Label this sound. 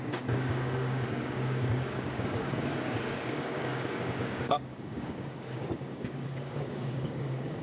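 machinery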